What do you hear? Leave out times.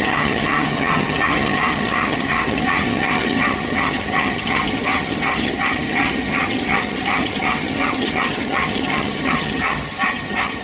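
Model steam locomotive running with its sound unit chuffing in a steady, even rhythm with a hiss.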